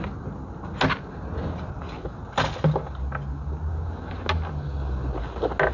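A canvas haversack being opened and unpacked, with gear set down on a wooden table top: four sharp clicks and knocks about a second and a half apart, among soft rustling of the canvas, over a low steady rumble.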